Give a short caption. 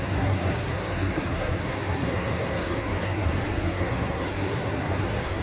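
Steady hum of a kitchen ventilation fan.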